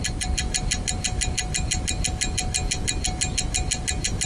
Luttons, UK - a ticking pocket watch ...
a ticking pocket watch ... a wind-up skeleton watch ... contact mics to a LS 14 ...
Malton, UK, 26 February 2020, ~10:00